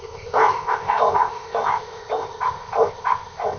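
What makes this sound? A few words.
dog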